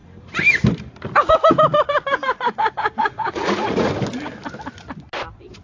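A bucket of ice water and ice cubes dumped over a person, the ice clattering down, while he lets out a quick run of gasping yells at the cold, about five a second, followed by a hissing breath.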